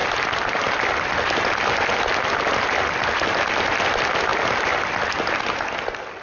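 A crowd of schoolchildren applauding, a dense patter of clapping hands that fades out near the end.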